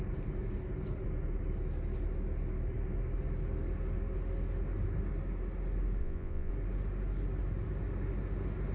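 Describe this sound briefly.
Steady low rumble of road and engine noise inside a moving car's cabin.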